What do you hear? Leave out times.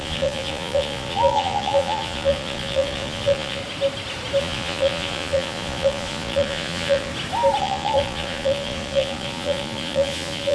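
Outdoor animal ambience.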